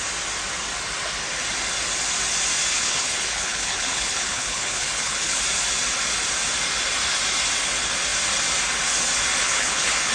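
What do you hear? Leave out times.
Steam locomotive hissing steam: a steady hiss that grows gradually louder.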